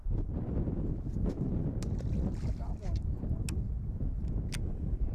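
Wind buffeting the camera's microphone: a loud, gusting low rumble, broken by a few sharp clicks.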